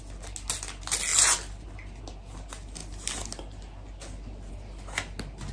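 A Panini Adrenalyn XL trading-card packet torn open by hand: a short ripping of the wrapper about a second in, followed by faint rustles and clicks as the cards are handled.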